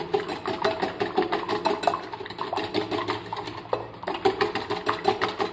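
Metal wire whisk beating egg in a glass bowl: rapid, even clicking as the wires strike the glass, several strokes a second, stopping abruptly at the end.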